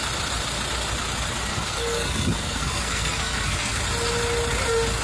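Road traffic in a slow queue: a steady low engine rumble, with a single short knock about halfway through. A brief steady tone sounds about two seconds in and again near the end.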